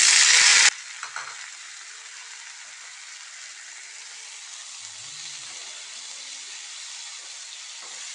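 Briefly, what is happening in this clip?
Chopped tomatoes going into hot oil and onions in a kadai.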